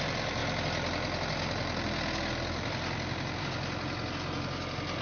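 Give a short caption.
Mahindra Yuvo 575 tractor's four-cylinder diesel engine running steadily while it drives an Aambal straw baler from its PTO through paddy straw, the baler's machinery adding to the engine sound.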